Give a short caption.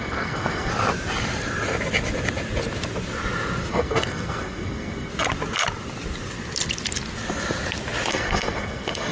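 Handling sounds of a plastic snuffer bottle being squeezed and worked in the water of a plastic gold pan to suck up fine gold specks: scattered small clicks and scrapes.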